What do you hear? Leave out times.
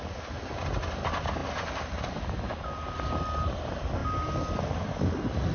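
Cat crawler bulldozer's diesel engine running steadily.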